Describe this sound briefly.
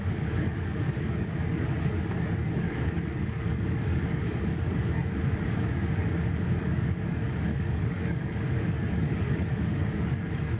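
Steady engine and airflow noise inside the cabin of a Boeing 787 Dreamliner, heard from a window seat over the wing: mostly a deep rumble with a faint steady hum.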